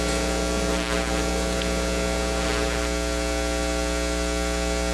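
Steady electrical mains hum with a stack of even overtones, unchanging throughout.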